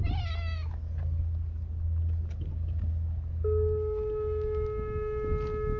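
A cat gives one short meow, falling in pitch, right at the start. About three and a half seconds in, a long, steady, single-pitched horn or siren tone starts suddenly and holds, over low wind rumble on the microphone.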